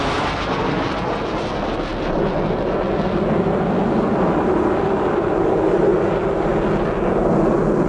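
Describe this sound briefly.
Jet noise from an F/A-18 Hornet's two engines as it flies away overhead.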